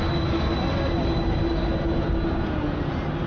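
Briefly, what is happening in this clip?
Electric trams on the Alexandria Ramleh line.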